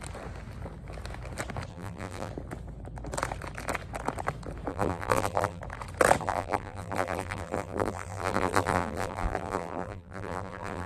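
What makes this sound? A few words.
plastic mailer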